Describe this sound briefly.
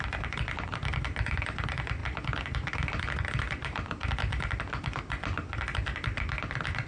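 AULA F87Pro mechanical keyboard with Graywood V4 switches being typed on fast and continuously: a dense stream of keystroke clacks, briefly pausing a couple of times. The switches give a soft, rounded 'pogak-pogak' clack.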